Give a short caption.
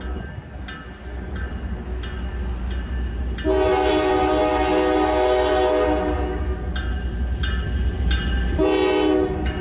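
Norfolk Southern freight locomotive's horn blowing the grade-crossing signal, two long blasts, a short one and a final long one, as the train passes close by. After the horn, freight car wheels clatter and rumble over the rails as the flatcars roll past.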